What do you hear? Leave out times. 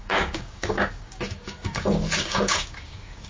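Power drill cutting through a plywood subfloor: several short trigger bursts.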